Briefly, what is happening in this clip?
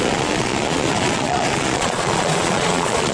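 Mountain stream rushing over rocks and small cascades, a steady loud rush of water. Faint voices are heard behind it.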